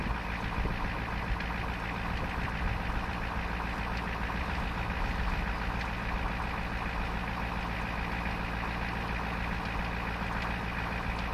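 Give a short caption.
Ford 7.3 IDI diesel V8 idling on a cold start with an occasional metallic tap, almost like something being hit by a hammer, among the steady diesel clatter. The tap comes at irregular intervals, which the owner suspects is a sticking valve from a weak spring or an injector opening early.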